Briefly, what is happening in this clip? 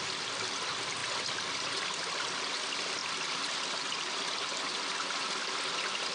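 River water running over rocks in shallows.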